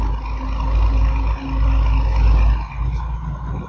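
Low engine rumble of a passing motor vehicle, steady for about three seconds and then easing off, with a faint hum over it in the first half.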